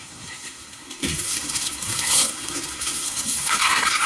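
Loose chocolate chai tea fizzing and simmering in hot water in a small steel saucepan on a gas burner. The sound starts suddenly about a second in and grows a little toward the end.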